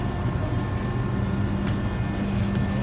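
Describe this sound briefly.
Ship's machinery running with a steady low drone and an even hum.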